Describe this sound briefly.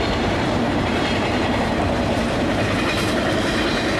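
CSX freight train rolling past at speed: a steady rumble with the clickety-clack of freight cars on the rails and faint wheel squeal at times.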